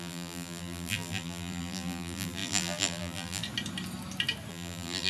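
Soybean oil heating in a wok, with a light sizzle and scattered small pops and ticks.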